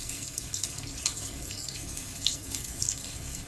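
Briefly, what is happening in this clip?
Oil sizzling and crackling in a frying pan as dried squid and eggplant fry, with scattered pops and the light clicks of metal tongs turning the pieces.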